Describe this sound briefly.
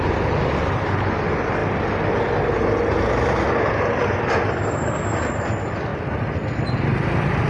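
Street traffic.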